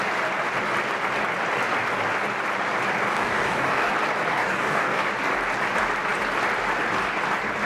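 Audience applauding steadily, a dense even clapping that holds at one level throughout.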